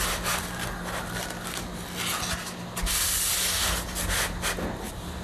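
Polystyrene foam packing pieces rubbing and scraping against each other as they are handled and pulled apart, with a louder, longer scrape lasting about a second near the middle.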